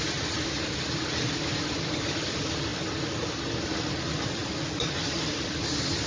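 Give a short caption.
Banana blossom, cassava leaves, chicken and tempeh being stirred into spice paste sizzling in a pan, with sharp clinks of the utensil against the pan.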